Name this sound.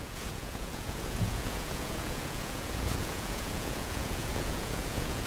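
background noise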